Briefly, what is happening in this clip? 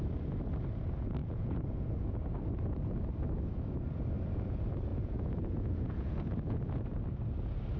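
Heavy wind noise on the microphone of a camera riding on a motor scooter at road speed, with the scooter's engine and tyre noise underneath. Steady throughout.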